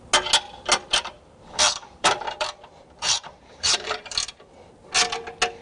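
Steel three-point hitch parts being worked by hand: a series of irregular metallic clanks and rattles, some ringing briefly, as the top link is adjusted.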